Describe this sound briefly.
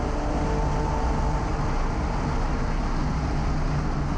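Porsche 997's flat-six engine at full throttle, heard inside the cabin under heavy wind and road noise at well over 100 mph.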